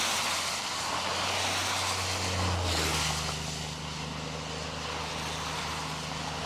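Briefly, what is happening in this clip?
Steady hiss of traffic on a wet, icy highway.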